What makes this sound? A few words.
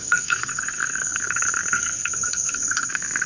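dripping coffee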